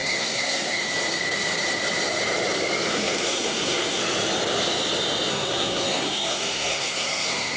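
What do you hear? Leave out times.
Jet engine running with a high turbine whine over a broad rushing roar.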